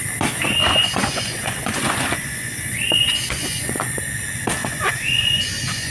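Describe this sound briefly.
Cicadas droning steadily in the forest. Over the drone come scattered sharp snaps and rustles of twigs and leaves as someone pushes through the undergrowth.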